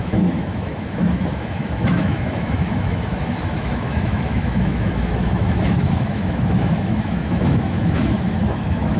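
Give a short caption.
British Rail Class 50 diesel locomotive rolling slowly past at low speed, its English Electric 16-cylinder diesel engine giving a steady low drone.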